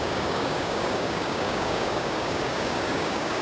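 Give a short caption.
Steady, loud rush of a river in flood pouring through rapids. The river is far above its normal level and its current is very strong.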